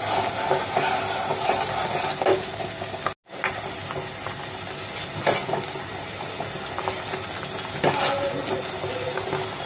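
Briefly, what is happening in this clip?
Thickened milk with rice-flour dumplings bubbling gently in a non-stick pan, stirred with a silicone spatula. A few sharp taps of the spatula against the pan.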